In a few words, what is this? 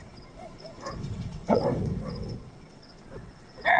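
dog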